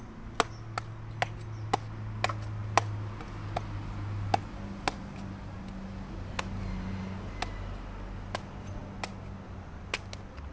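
Heavy knife chopping open palmyra palm fruits: a string of sharp, irregular strikes, at times about two a second, coming further apart toward the end.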